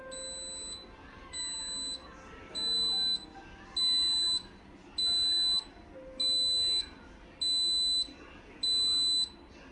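Instant Pot Plus Mini electric pressure cooker beeping about ten times, high short beeps roughly one a second, as its cooking timer reaches 00:00: the signal that the pressure-cooking time is up.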